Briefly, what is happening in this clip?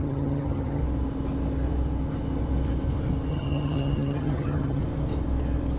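Interior running noise of a Class 158 diesel multiple unit travelling at speed: a steady low rumble with a constant hum from the underfloor engine and running gear.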